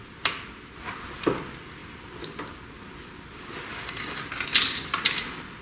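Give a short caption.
Small plastic clicks and rattles of an engine wiring harness being handled and its connectors clipped onto the fuel injectors: a few single sharp clicks.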